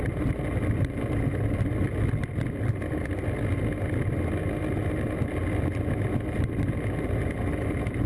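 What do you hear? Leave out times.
Classic scooter engine running steadily under way along a gravel road, with wind and road noise on the microphone.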